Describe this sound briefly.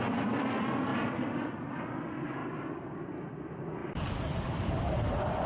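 Military aircraft passing overhead one after another: a fighter jet flying past.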